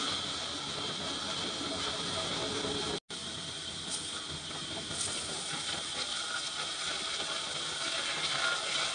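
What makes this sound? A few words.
band saw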